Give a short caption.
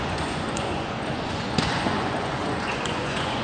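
Table tennis rallies: the ball clicks sharply off the table and the players' bats in quick exchanges, with short pauses between points.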